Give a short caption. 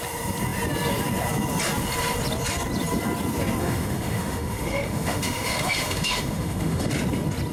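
Ridable miniature steam locomotive and its train running slowly along the track, a steady rumble with irregular sharp clicks from the wheels on the rails, with voices in the background.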